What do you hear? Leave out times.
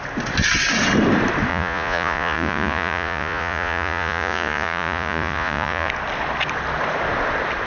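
Wind buffeting the microphone over water sloshing in the shallow surf, swelling louder a couple of times.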